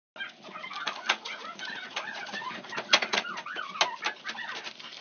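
Hand-cleaning a gas stovetop: a cloth wiping and rubbing on the hob, with sharp clicks and knocks from the burner parts and squeaky chirping tones from the rubbing. It starts abruptly just after the beginning.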